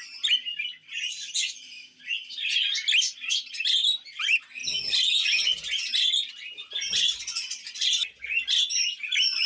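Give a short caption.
Several budgerigars chirping and chattering in a dense, rapid stream of high notes.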